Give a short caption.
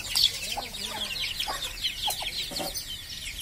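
A flock of young domestic chicks peeping fast and continuously as they peck at feed, with adult hens clucking now and then.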